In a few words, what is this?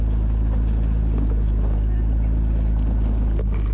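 car engine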